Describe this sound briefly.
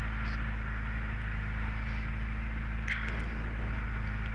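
Citroën Saxo F2000 rally car's engine idling steadily while the car sits stationary, heard from inside the cabin as an even low hum.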